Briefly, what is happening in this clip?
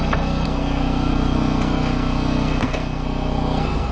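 A motor-driven machine runs steadily with an even hum.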